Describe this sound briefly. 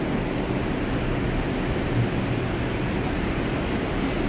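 Subway station ambience.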